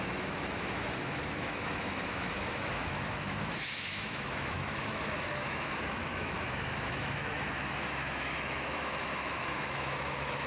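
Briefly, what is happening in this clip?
City street traffic with heavy buses running.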